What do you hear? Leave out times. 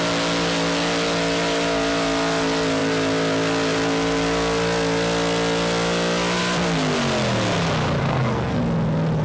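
Chevrolet pickup truck's engine held at high revs under full throttle while dragging a truck-pulling sled, a loud steady drone.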